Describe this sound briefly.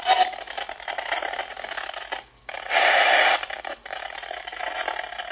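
Polterpod spirit box sweeping through radio frequencies.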